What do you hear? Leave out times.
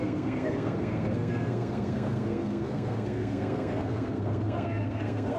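IMCA Modified dirt-track race cars' V8 engines running around the oval in a continuous, steady low drone.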